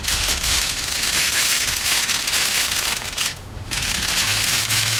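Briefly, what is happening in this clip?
Aluminium foil crinkling and crumpling as hands fold it tightly around a smoked brisket.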